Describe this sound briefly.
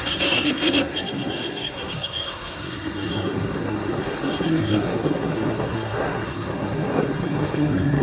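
Kuba CG motorcycle engine running on the move.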